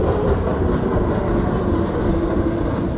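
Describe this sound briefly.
Unlimited racing hydroplane's turbine engine whining as the boat runs at speed across the water.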